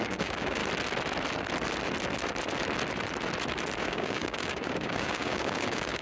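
Steady wind rush and microphone buffeting in a 2007 BMW M6 convertible driving top-down at road speed, with vehicle and road noise underneath.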